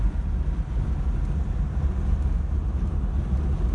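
Pickup truck's engine and exhaust running steadily at highway speed, a low rumble mixed with wind and road noise through the open window. The exhaust has no tip fitted.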